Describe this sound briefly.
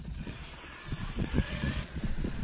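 Axial Capra RC rock crawler working its way over granite: the motor and drivetrain run irregularly with crackling and creaking from the tyres and chassis on the rock.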